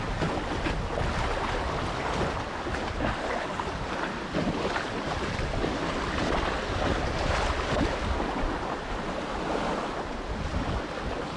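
Choppy lake water lapping and splashing close to the microphone, with wind buffeting the microphone.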